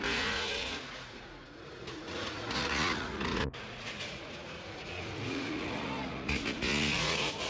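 Motocross motorcycles racing past, their two-stroke engines revving up and down so the pitch rises and falls again and again. The sound cuts abruptly about three and a half seconds in, then the engines carry on.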